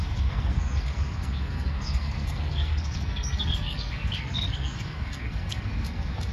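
Wind buffeting the microphone with a steady low rumble, the loudest thing throughout, while small birds chirp and sing in the background, most busily in the middle.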